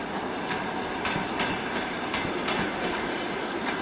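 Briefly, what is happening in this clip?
Passenger coaches of a departing train rolling past close by, their wheels clicking rapidly and steadily over the rail joints.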